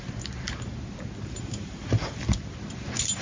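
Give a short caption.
A plush dog toy's squeaker squeaking over and over as a small dog chews it. It starts with a few faint sounds.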